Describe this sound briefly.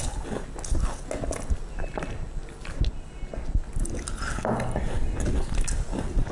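Close-miked eating: a person chewing and biting into flaky pastry, with many small clicks and crackles of crust and mouth smacks.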